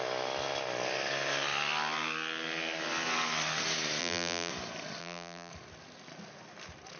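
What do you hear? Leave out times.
Motorcycle engines revving up and down over and over during wheelie stunts, the pitch rising and falling in repeated sweeps.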